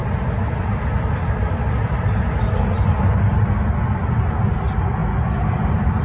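Steady low rumbling background noise with no distinct knocks or tool sounds.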